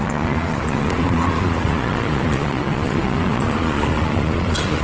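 Steady low background rumble with a sharp click near the end from a glass entrance door being handled.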